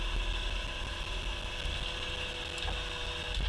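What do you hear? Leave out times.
Compact track loader running steadily while its forks lift a fence post out of the ground on a chain.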